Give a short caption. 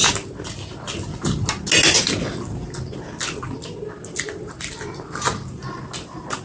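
Close-up eating sounds: two people chewing mouthfuls of samosa chaat, with many short clicks and smacks as spoons scrape and tap on the plates.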